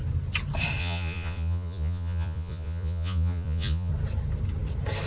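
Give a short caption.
A person chewing and picking through a bowl of boiled seafood by hand: scattered soft clicks and crunches.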